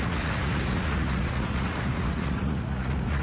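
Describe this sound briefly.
Motorcycle running steadily at road speed, with heavy wind rush over the microphone.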